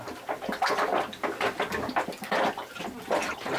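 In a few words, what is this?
goat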